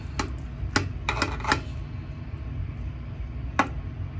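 Metal utensil clicking and tapping against a glass loaf pan of baked meatloaf: a quick cluster of sharp clicks a second or two in, and one more near the end, over a steady low hum.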